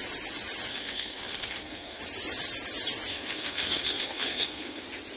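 Greater coucal nestlings begging: a rapid, high-pitched buzzing chatter that starts suddenly as the parent reaches the nest and breaks off about four and a half seconds in.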